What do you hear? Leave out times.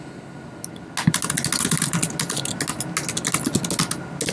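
Fast typing on a computer keyboard.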